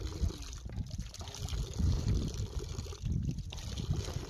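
Spring water running from a metal pipe and splashing, with irregular low rumbling on the microphone that swells about two seconds in and again a second later.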